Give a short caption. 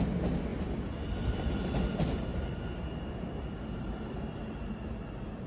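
Electric passenger train running on the tracks.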